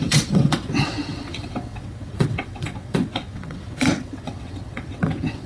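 Screwdriver clicking and knocking against the seat safety switch and seat pan of a Snapper rear-engine rider as the switch's tabs are pried free: irregular sharp clicks, the loudest right at the start and about four seconds in.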